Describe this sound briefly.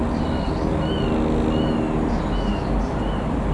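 Low steady drone of a Piper PA-28-180 Cherokee's four-cylinder piston engine passing overhead.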